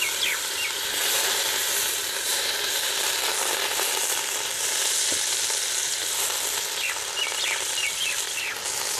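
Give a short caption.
Butter melting and sizzling in a hot aluminium wok, pushed around with a wooden spatula: a steady frying hiss with small crackles.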